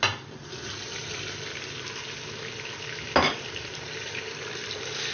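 Raw beef pieces hit hot oil and fried onions in an aluminium pressure cooker and sizzle steadily as they start to sear, stirred with a wooden spoon. A sharp knock comes just after the start and another about three seconds in.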